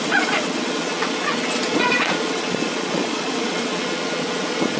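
Plastic packaging being torn open and handled: a black poly mailer ripped and a jersey in a clear plastic bag pulled out, giving scattered crinkles and rustles with a sharp crackle just after two seconds, over a steady background hum.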